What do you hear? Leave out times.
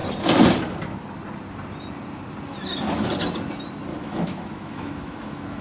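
Excavator's diesel engine running steadily under load as the machine hauls itself onto a truck's trailer.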